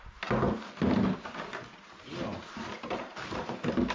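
Hard plastic sled knocking and scraping as it is handled and set down on the ice, a few irregular knocks, the loudest about a second in and again near the end.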